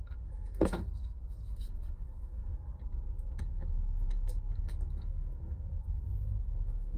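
Small metal bolts and hand tools being handled on a workbench during turbocharger reassembly: scattered light clicks and clinks, one sharper click about a second in and a cluster of them midway, over a steady low hum.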